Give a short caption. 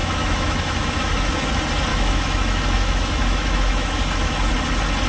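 Semi-truck's diesel engine idling steadily, heard from inside the cab.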